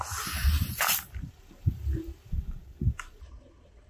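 Car tyre rolling onto a plastic squeeze tube, likely toothpaste, on concrete: a hiss as the tube is pressed flat, then a sharp pop about a second in as it bursts, with a low rumble underneath and a smaller click a couple of seconds later.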